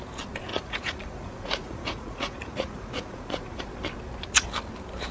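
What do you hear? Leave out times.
Close-miked mukbang eating: a woman chewing extremely spicy noodles and crisp lotus root slices, with many short, sharp wet mouth clicks and crunches throughout.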